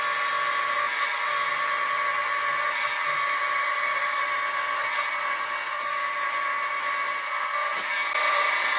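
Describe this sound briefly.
Sieg SX2P mini mill spindle running with a steady whine as a 2.6 mm drill bores through a brass conrod.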